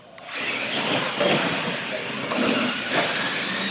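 Radio-controlled monster trucks launching about half a second in and running flat out across a concrete floor: a steady rush of motor and drivetrain noise with tyre noise.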